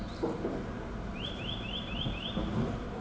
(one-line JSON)
{"title": "from/behind window, Mladinska, Maribor, Slovenia - bird", "date": "2014-12-26 08:23:00", "latitude": "46.56", "longitude": "15.65", "altitude": "285", "timezone": "Europe/Ljubljana"}